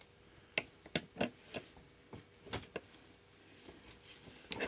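A few light, irregular taps and clicks, about seven in five seconds, in a quiet small room.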